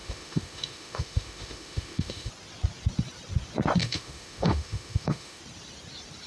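Fingertip taps on an Amazon Kindle Fire tablet's touchscreen while typing on the on-screen keyboard: a run of soft, irregular taps, with louder ones from about three and a half to five seconds in.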